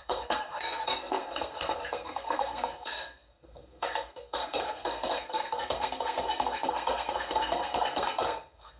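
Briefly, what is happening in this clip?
A spoon stirring and scraping quickly in a small dish, clinking against its sides as cacao powder and maple syrup are worked into a paste.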